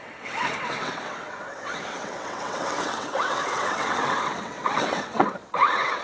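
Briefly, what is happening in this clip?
Radio-controlled scale crawler trucks driving over loose gravel: electric motors whining up and down in pitch, with tyres crunching the stones.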